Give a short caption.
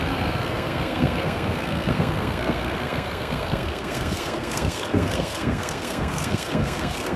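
Wind buffeting the phone's microphone while riding a bicycle on pavement, with a steady rumble of tyres and rushing air.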